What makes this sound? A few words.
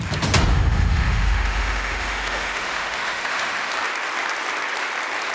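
applause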